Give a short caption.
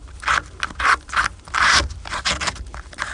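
Sneakers being worked on by hand: irregular rubbing and scraping strokes.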